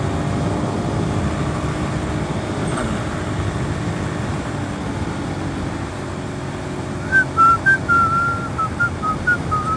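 Suzuki SV650S's V-twin engine running at a steady cruising speed with wind rush. About seven seconds in, a run of short whistled notes comes in loud over it.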